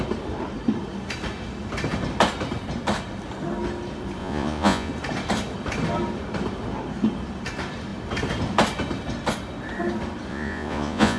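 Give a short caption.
LHB passenger coaches rolling past over rail joints and points: a steady rumble of wheels on rail, struck by many sharp, irregular clicks and clacks, with brief recurring squeals from the wheels.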